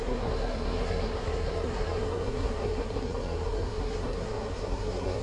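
Steady engine rumble of a running motor vehicle, even in level throughout with a constant low hum.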